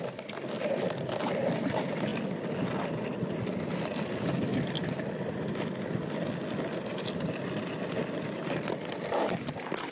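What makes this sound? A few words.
longboard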